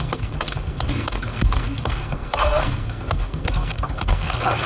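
A machete hacking at a coconut to open it: a quick, irregular run of about a dozen sharp chops, two to three a second.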